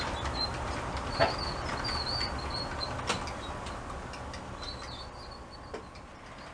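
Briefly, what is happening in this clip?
HO-scale model freight train rolling along the layout's track: a steady low rumble of wheels on rail with a wavering high squeak in quick chirps, and a few sharp clicks.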